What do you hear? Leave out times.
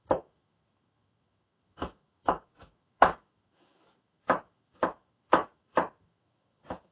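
Kitchen knife chopping Roma tomatoes on a wooden cutting board: a quick run of five strokes, a short pause.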